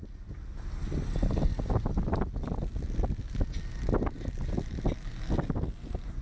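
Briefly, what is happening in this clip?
Wind buffeting the microphone on a fishing boat's open deck over the low, steady running of the boat's engine, with irregular knocks and thuds throughout.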